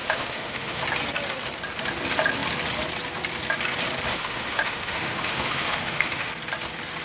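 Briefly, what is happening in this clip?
Many small plastic balls clicking and clattering continuously through motorised Lego Great Ball Contraption modules, over a steady hum.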